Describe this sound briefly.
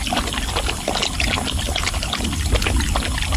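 Water being poured out for a German Shepherd to drink, trickling and splashing in many small irregular splashes as the dog drinks from it.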